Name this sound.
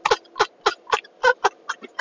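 laughter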